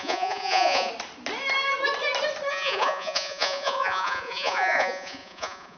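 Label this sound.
clapping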